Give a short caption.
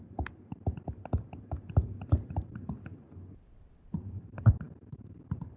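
Stylus tapping and scratching on a tablet screen while handwriting, a dense, irregular run of small clicks. Two short hisses come in the later part.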